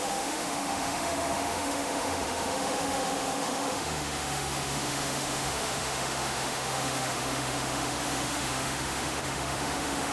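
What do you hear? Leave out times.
The rebuilt engine of a 1973 Caravelle cuddy-cabin fishing boat running steadily under way, heard from inside the wheelhouse over a steady rushing noise.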